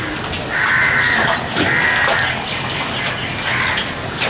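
Crows cawing, three harsh caws of about half a second each. Under them are a few faint wet squelches from ripe palmyra fruit being squeezed by hand in a basin of water.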